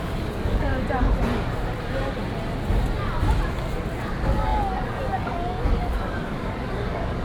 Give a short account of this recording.
Walking through the new market